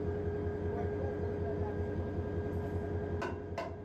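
Diesel locomotive engine idling with a steady drone. Near the end come two sharp metal strikes in quick succession, from a hand hammer knocked against the locomotive's front end at the coupler.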